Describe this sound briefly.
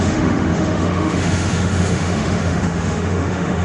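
Mobile crane's engine running steadily in a low drone.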